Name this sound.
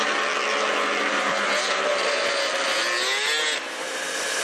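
snowmobile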